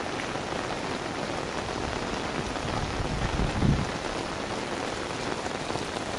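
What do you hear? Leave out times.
Rain falling steadily in a dense, even hiss on the ground and surfaces.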